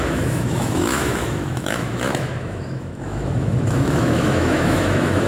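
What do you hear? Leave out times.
Sport quad bike (ATV) engine running hard on a dirt track.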